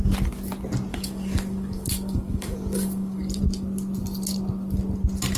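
Scattered light clicks and taps from a small Hot Wheels die-cast toy car being handled at a table, over a faint steady hum.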